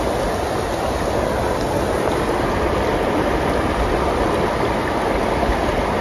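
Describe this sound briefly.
Steady rushing of a river flowing over rocks.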